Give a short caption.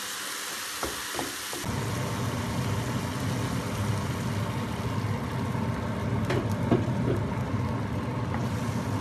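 Diced tomato and chilli sizzling in oil in a nonstick frying pan.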